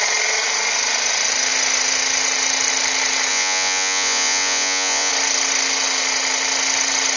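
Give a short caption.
Electric core drill boring dry through a granite countertop: the motor runs with a steady whine over the grinding of the bit.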